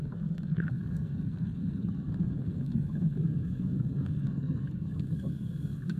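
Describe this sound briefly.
Steady, muffled low rumble of water heard with the microphone underwater in a swimming pool.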